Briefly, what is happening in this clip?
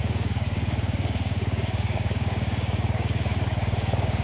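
A vehicle engine running steadily as it moves through floodwater.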